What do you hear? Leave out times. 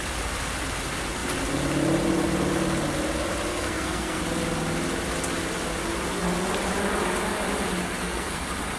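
Steady rain and wind in the fir trees, with a low rumble of wind on the microphone.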